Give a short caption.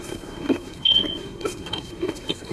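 Pieces of a fired clay cantarito cup being bitten and chewed close to the microphone: irregular sharp crunches and gritty chewing.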